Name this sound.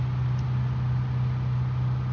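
engine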